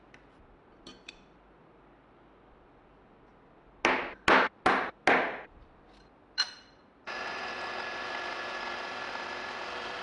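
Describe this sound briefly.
Four sharp strikes in quick succession and one more shortly after.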